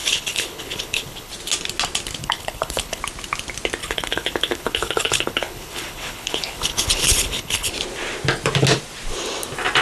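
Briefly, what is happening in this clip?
Close-miked ASMR hand sounds: fingers rubbing and brushing right by the microphone as if working through hair.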